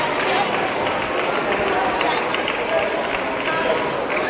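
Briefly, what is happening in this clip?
Steady hubbub of many spectators' voices talking over one another at an outdoor athletics track, with no single voice standing out.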